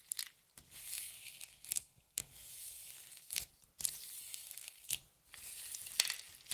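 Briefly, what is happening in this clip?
Plastic bead box handled with scattered clicks and taps.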